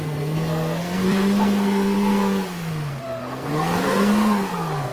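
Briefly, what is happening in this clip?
Daihatsu Gran Max van's engine revving hard under load on a steep dirt climb: the pitch rises and holds, dips briefly, rises again.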